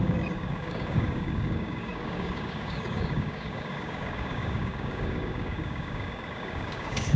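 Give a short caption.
Steady low drone of a small boat motor running.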